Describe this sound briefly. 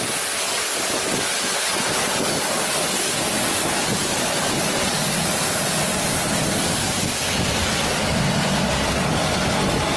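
Pressure washer spraying water: a loud, steady hiss of the jet.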